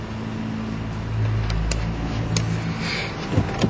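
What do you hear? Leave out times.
Car engine running: a steady low hum, with a few faint clicks scattered through.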